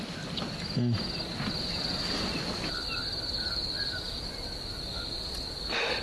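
A cricket trilling steadily at a high pitch for about six seconds. A short loud sound comes about a second in, and two more come near the end.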